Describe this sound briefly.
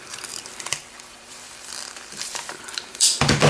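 Hands handling a wire crimping tool and a crimped ring terminal on heavy wire: faint clicks and rustles.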